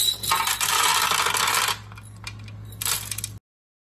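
Pearl beads pouring out of a glass jar into a clear plastic box, rattling and clattering for about two seconds. A short clatter follows near three seconds, then the sound cuts off suddenly.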